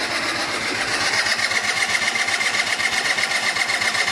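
Electric starter motor cranking an MBK Stunt scooter's 50cc two-stroke engine, a steady whir with a fast even chatter, and the engine does not catch. The non-start is a fault later traced to fuel not reaching the engine.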